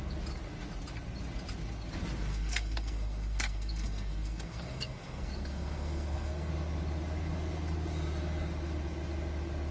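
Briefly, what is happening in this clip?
Car engine running at a low steady drone, heard from inside the cab as it drives down a rough gravel track. Tyre and road noise runs underneath, with scattered knocks and rattles from stones and the bumpy surface.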